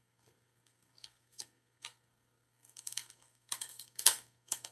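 A soft clear plastic card sleeve crinkling and crackling as fingers pull it open, in a quick cluster of short crackles in the second half, the loudest just past the middle. A few light ticks of cards being handled come before it.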